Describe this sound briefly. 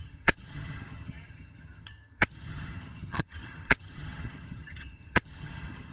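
81mm mortar fire.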